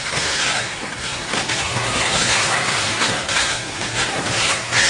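Automatic jar-packing line running: a dense, continuous clatter of glass jars knocking together as they are pushed along the conveyor, mixed with machine rattle, with louder surges of clatter now and then.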